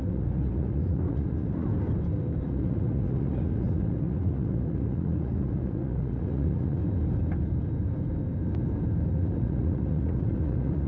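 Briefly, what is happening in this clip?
Jet engines of an Airbus A320-family airliner at takeoff thrust, heard from inside the cabin through liftoff and the initial climb: a loud, steady, deep rush of noise with a faint steady hum in it.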